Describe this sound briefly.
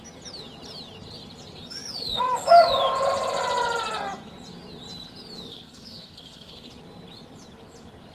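Small birds chirping at dawn, many short high chirps overlapping throughout.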